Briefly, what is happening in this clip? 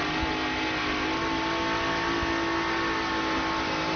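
Supercharged engine of a two-wheel-drive super modified Chevrolet pulling truck running hard under full load as it drags the pulling sled.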